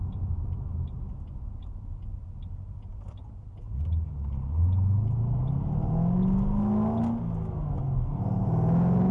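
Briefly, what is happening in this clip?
2006 Ford Mustang GT's 4.6-litre V8, heard inside the cabin through a Pypes off-road X-pipe (no catalytic converters) and Magnaflow axle-back mufflers. The exhaust rises under acceleration, holds a steady cruising drone, eases off briefly.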